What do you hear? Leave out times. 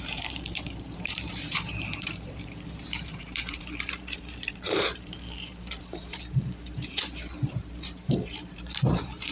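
Hands pulling apart and squeezing the white, fluffy filling of a cut-open squishy toy.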